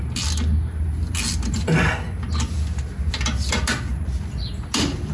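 Ratchet and socket working tight cylinder head bolts loose: a handful of separate sharp metallic clicks and knocks, the sharpest near the end.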